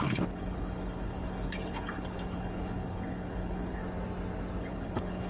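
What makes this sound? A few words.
egg whisking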